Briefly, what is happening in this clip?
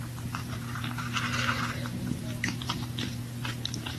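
Guinea pig chewing dry pellets from a bowl: faint, crisp crunches in short runs of bites, over a steady low hum.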